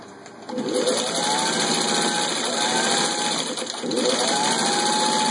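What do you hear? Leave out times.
1951 Singer 15-91 sewing machine, its built-in potted motor driving the needle fast through six layers of denim.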